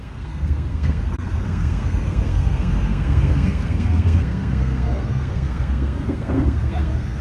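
Street traffic with a motor vehicle engine running close by, a steady low rumble that swells about half a second in and holds.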